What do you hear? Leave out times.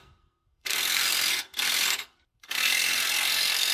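Cordless impact wrench hammering nylon lock nuts down onto bracket bolts. It runs in bursts.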